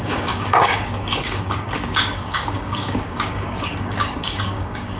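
Close-up eating sounds from two people eating with their hands: a steady string of short, wet chewing and lip-smacking clicks, with one louder smack under a second in.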